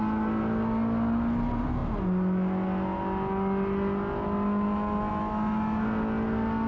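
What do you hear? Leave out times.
In-cabin sound of a Suzuki Swift Cup race car's four-cylinder engine at full throttle.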